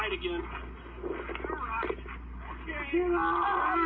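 Raised men's voices from police body-camera footage during a struggle, one of them held as a long shout near the end, heard muffled and thin through a TV speaker.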